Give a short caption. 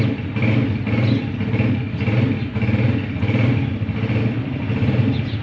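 A cat purring close to the microphone.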